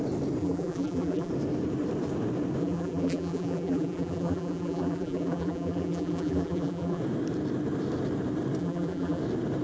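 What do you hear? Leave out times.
Steady roar of a Boeing 737 jet airliner's engines and rushing air, heard from inside the cabin during the climb-out. The sound is even throughout.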